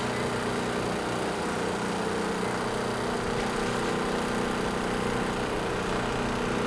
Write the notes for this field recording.
A loud portable electric generator in front of a "Maxima" store + traffic sounds. Recorded with ZOOM H5.